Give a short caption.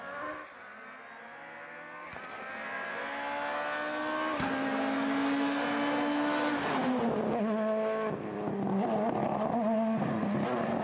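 Rally cars at full effort, one after another: the engines rev hard and climb in pitch, drop back at each gear change and climb again, as each car accelerates past.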